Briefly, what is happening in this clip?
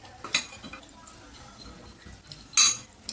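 Metal spoon clinking and scraping against a ceramic bowl while curry is scooped out: about five sharp, separate clinks.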